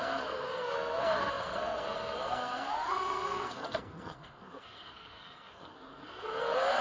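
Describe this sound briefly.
Drone's electric motors and propellers whining, the pitch rising and falling over and over as the throttle is opened and cut through rolls and flips. There are several loud surges.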